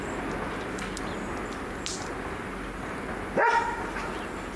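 A dog barks once, short and loud, about three and a half seconds in, over a steady low background hum.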